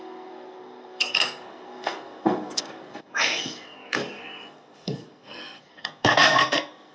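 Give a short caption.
Crockery and chopsticks clinking and knocking as dirty dishes are cleared.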